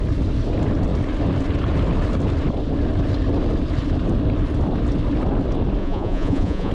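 Mountain bike being ridden on a dirt trail, heard from a bike- or rider-mounted camera: steady wind noise on the microphone with the rolling noise of its Continental Cross King tyres and small scattered rattles.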